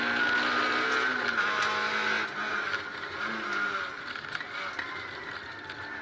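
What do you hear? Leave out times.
Peugeot 306 rally car's engine heard from inside the cockpit at full stage pace, revving up through the gears in a series of rising pulls broken by gear changes.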